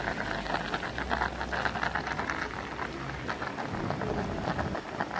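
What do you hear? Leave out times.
A pot of water with chunks of food in it at a rolling boil, bubbling with a steady crackle of many small pops.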